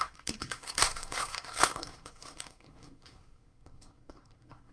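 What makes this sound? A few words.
pack wrapper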